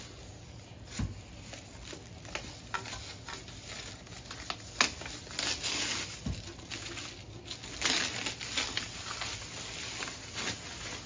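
Thin plastic bag rustling and crinkling as it is pulled off a boxed network storage unit, with two dull thumps, about half a second in and just past halfway.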